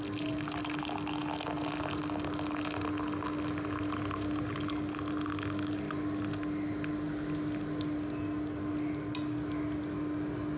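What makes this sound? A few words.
pouring tea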